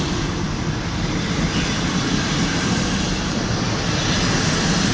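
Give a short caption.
PKP Intercity EU07 electric locomotive moving past hauling passenger coaches.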